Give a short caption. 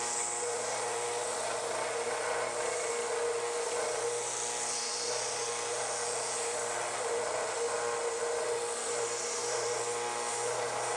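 Vertical belt sander running while a small steel part is held against the belt and ground, throwing sparks: a steady grinding sound over the motor's hum.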